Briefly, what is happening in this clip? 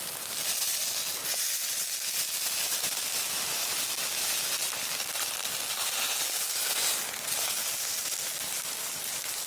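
Salmon fillet sizzling on a wire grill net over charcoal, with scattered small crackles and pops.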